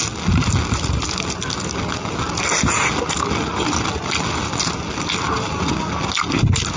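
Close-up eating sounds: a hand squishing and mixing khichuri rice with chicken curry gravy on a plate, then wet chewing and lip smacks as chicken goes into the mouth. There are many small clicks and two heavier thumps, about half a second in and about six and a half seconds in.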